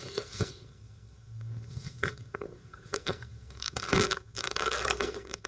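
Card-backed plastic blister pack being handled and pried open at the top edge: scattered crinkles and clicks, with a sharp snap about four seconds in and a short stretch of crackling just after.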